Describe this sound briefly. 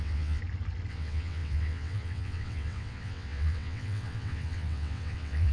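Light rain pattering steadily, with a low, uneven wind rumble on the microphone.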